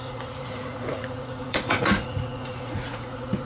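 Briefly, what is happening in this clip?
Knobs and parts being handled and pushed into place on a reel-to-reel tape deck's front panel.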